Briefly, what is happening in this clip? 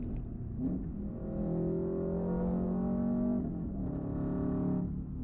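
2004 Subaru WRX STi's turbocharged flat-four engine and exhaust, heard from inside the cabin while cruising. The engine note climbs with the revs and drops at several gear changes.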